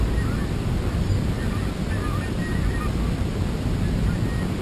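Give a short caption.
Distant flock of Canada geese honking faintly, many short calls overlapping throughout, over a low steady rumble.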